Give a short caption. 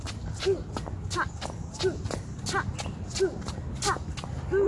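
Dance footwork.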